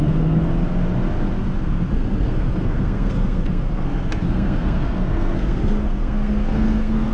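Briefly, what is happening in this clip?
Honda Civic's engine revving up and down repeatedly as the car is driven hard through an autocross course, heard from inside the cabin over steady road and wind noise.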